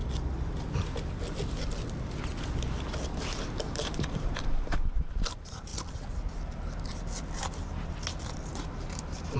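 A knife scraping and cutting through a sailfish's flesh and bone behind the head, with scattered clicks and knocks; loudest around four and a half seconds in.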